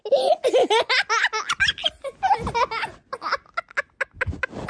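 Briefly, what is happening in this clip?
A young child laughing hard.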